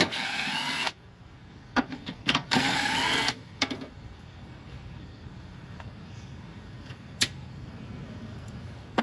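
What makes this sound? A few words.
impact driver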